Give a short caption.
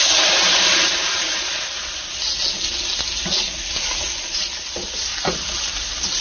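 Lamb liver strips frying loudly in oil in a wide pan with onions and green peppers, stirred with a silicone spatula, with scattered clicks of the spatula against the pan.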